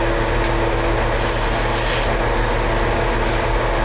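Pressurised nitrogen hissing out of a Fox 2.0 shock absorber's charge valve as the valve core is held open with a small screwdriver under a shop rag. The hiss swells for about a second near the middle, then carries on more weakly, as the shock is slowly depressurised.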